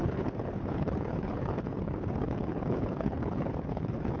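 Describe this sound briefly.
Steady wind noise buffeting a microphone mounted on the outside of a car driving at road speed, mixed with tyre noise on the asphalt; even and unbroken throughout.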